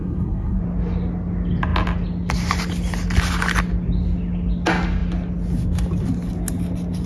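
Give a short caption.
Plastic wrapping of a Kinder Joy toy being torn open and crinkled by hand, in several spells of rustling, with a few sharp clicks as small plastic toy parts are handled.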